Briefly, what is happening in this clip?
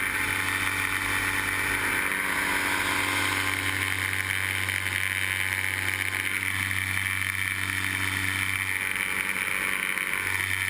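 Paramotor engine and propeller running steadily at high power.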